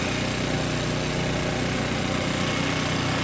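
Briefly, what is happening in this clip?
Qualcast petrol cylinder mower fitted with a scarifier/lawn-rake cassette, its small petrol engine running steadily as it works across the lawn raking up leaves.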